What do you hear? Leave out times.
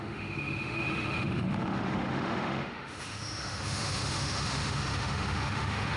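Heavy trucks' diesel engines running and pulling away.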